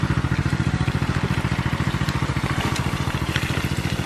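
Diesel water pump engine running steadily with a fast, even firing pulse, pumping water through a pipe to soak rice straw.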